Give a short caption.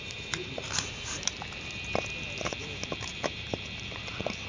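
Irish Wolfhound puppies gnawing a thin piece of wood: irregular sharp clicks and cracks of teeth biting and scraping on the wood. A steady high-pitched whine runs underneath.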